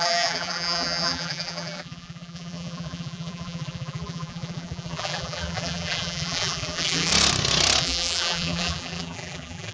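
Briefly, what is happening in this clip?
Classic trials motorcycle engine revving in repeated throttle blips as the bike climbs over rocks.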